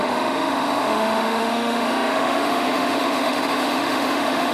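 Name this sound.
race car engine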